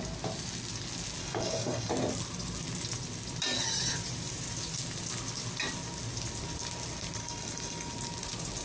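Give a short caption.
A Thai omelette of beaten egg and chopped garlic chives sizzling as it fries in an aluminium wok.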